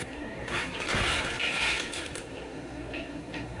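Kitchen knife chopping the crown off a pineapple on a plastic cutting board: one solid thud about a second in as the blade goes through, then a few lighter knocks as the fruit is handled.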